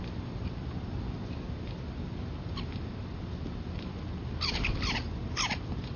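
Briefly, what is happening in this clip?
Scattered short, high bird chirps and squeaks in small clusters over a faint steady background.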